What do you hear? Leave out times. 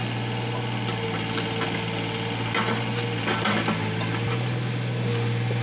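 Dry straw bedding rustling and crackling as young Šarplaninac puppies shuffle about in it.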